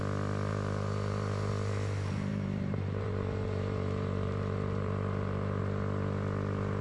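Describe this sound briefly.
Kawasaki Z125's single-cylinder engine running under way.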